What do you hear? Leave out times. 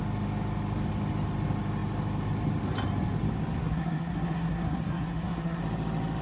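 Kubota M59 backhoe's four-cylinder diesel engine running steadily while the backhoe digs gravel.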